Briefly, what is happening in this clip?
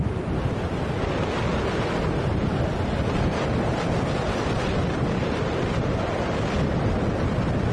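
Steady wind rushing over the microphone of a camera on a moving bicycle, a heavy, low rush with no let-up.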